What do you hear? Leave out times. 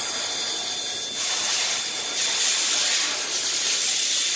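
ES951 high-speed electrospindle on a KUKA robot arm milling a wooden block: a steady high-pitched whine over the rasping noise of the cutter in the wood, which swells and eases as the tool moves along its path.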